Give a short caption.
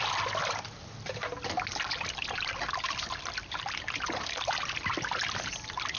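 Water splashing and trickling as hands rub and squeeze raw pork in a stainless-steel bowl of water to wash it, with small clicks of the meat and hands against the bowl.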